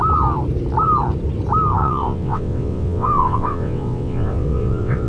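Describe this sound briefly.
Zebra doves cooing.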